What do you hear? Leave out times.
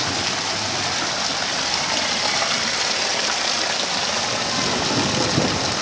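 Heavy rain falling in a hailstorm, a steady hiss on the street and roofs, with runoff water streaming along the cobbled street.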